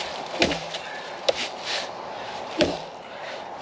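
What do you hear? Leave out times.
Hatchet chopping into a soft, punky rotten log.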